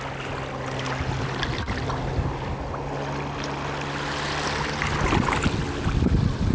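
Small waves lapping on a sandy shore of a calm sea, over a steady low engine drone that stops about five seconds in. After that come louder low rumbles of water and wind.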